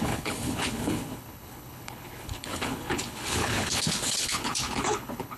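Light clicks and knocks of a yellow plastic toy dump trailer and toys being handled by a toddler on a wooden deck, with a quick cluster of clatters about four to five seconds in.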